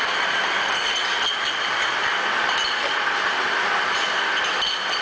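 Steady clatter of many glass bottles clinking against one another as they ride a chain conveyor into a bottle-washing machine, with the conveyor and washer machinery running underneath.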